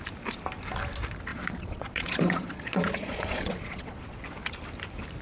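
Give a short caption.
People eating ramen soup: intermittent slurping and wet mouth sounds, with scattered light clicks of utensils on bowls.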